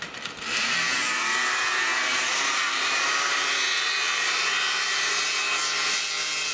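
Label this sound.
snowmobile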